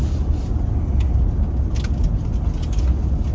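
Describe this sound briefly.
Steady low rumble of a vehicle driving, heard from inside the cabin: engine and tyre noise on the road, with a few faint clicks.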